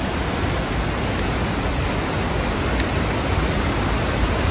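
Steady, even rushing of a mountain river in the gorge below.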